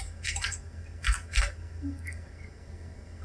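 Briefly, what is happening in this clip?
Computer keyboard keystrokes: irregular, faint clicks, some in quick pairs and small clusters, with short pauses between them.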